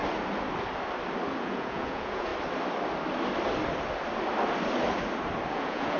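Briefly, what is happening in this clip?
Cave stream flowing: a steady rush of water that fills the space.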